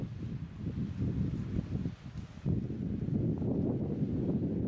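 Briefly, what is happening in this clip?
Mountain wind buffeting the microphone in gusts.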